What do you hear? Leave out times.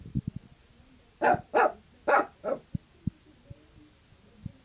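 Small white long-haired dog barking in play.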